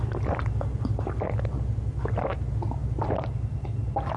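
Close-miked mukbang eating sounds: soft, irregular clicks and crunches every half second to a second, over a steady low hum.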